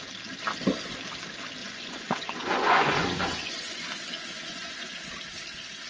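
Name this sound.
frying pan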